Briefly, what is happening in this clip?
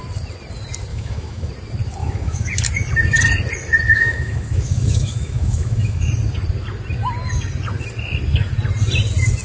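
Outdoor forest ambience: scattered short, high animal chirps and calls over a steady low rumble, with a few light clicks.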